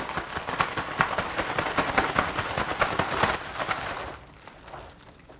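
Plastic zip-top bag crinkling and rustling as it is shaken with a chicken drumstick inside, tossing it in a seasoned flour mix. The rattling stops about four seconds in.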